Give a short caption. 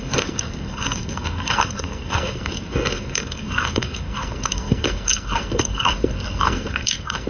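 Biting and chewing clumps of matcha-powdered ice: a dense run of sharp, irregular crunches as the ice cracks between the teeth.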